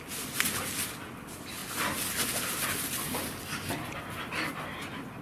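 Two American Staffordshire terriers panting and scuffling as they wrestle and chase, with a few short clicks of movement.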